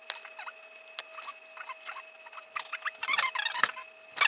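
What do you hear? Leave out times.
Sped-up time-lapse audio of a boom stand and shotgun microphone being handled and fitted together: quick squeaky chirps, clicks and clatters.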